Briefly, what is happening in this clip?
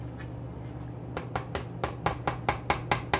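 Large spoon stirring collard greens in a deep metal stockpot.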